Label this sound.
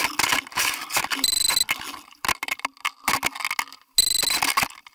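camera housing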